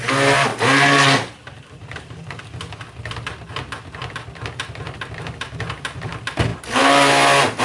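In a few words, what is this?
stick blender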